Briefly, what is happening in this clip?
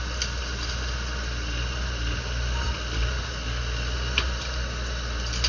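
Bobcat E35 mini excavator's diesel engine running steadily under hydraulic load as the boom pushes over a leaning tree, with a few sharp cracks of wood and some short beeps.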